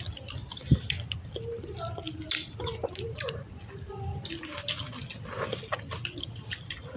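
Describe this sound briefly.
A person chewing grilled fish eaten by hand, with irregular small crunches and sharp clicks throughout.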